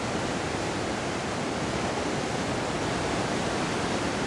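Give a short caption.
Whitewater rapids of a fast alpine river rushing steadily and loudly.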